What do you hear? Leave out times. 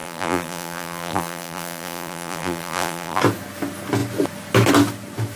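Scattered knocks and clicks of a stiff PVC sheet and a square plastic bar being handled and set down on a wooden table, irregular.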